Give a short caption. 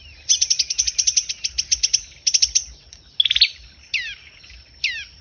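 Sunbirds calling.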